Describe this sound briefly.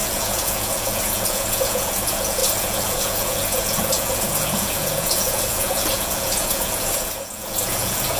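Water running and trickling steadily over a low hum, with a few short plastic knocks.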